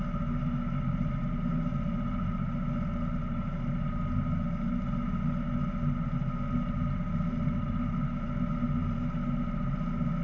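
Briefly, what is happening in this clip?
Small boat's motor running at a steady speed: a low, even drone with a steady high whine over it and no change in pitch.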